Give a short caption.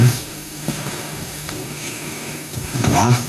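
Short fragments of a man's voice, three brief utterances too low or unclear to make out, over a steady low hum.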